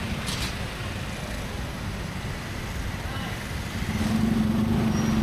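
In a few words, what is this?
motorcycle traffic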